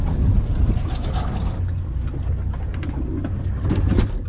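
Boat's outboard engines idling with a steady low hum, under scattered knocks of handling on deck. A loud thump comes near the end, while the gutted wahoo go into the iced fish box.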